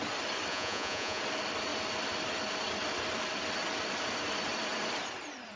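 Bare vacuum-cleaner motor on mains power starting abruptly and running at full speed with a loud, steady whine and rushing air. About four and a half seconds in it is switched off and spins down with a falling whine.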